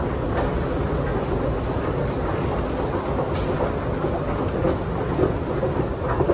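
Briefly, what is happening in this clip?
Steady low mechanical rumble of an underground MRT station.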